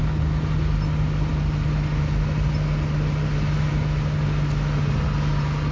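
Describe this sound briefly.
Bus engine running at a steady speed with a constant low hum over road noise.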